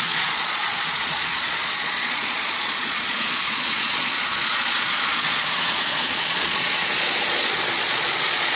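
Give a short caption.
Several Power Trains battery-powered toy trains running on plastic track.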